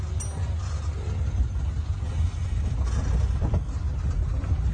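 Steady low rumble of a vehicle in motion, heard from on board, with a few faint knocks.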